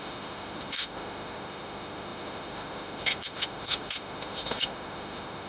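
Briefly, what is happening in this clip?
Handling of a semi-automatic (spring-assisted) folding pocket knife: scattered small clicks and taps of its metal and plastic parts.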